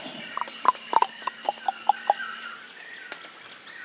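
A person making a quick series of tongue clicks, about a dozen sharp clicks, some in quick pairs, over less than two seconds in the first half. They are a contact signal that tells wild gorillas that people are nearby and not a threat.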